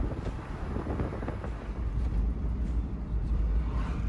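Suzuki Every kei van driving at highway speed, heard from inside the cabin: a steady low rumble of tyre and road noise with wind rushing past.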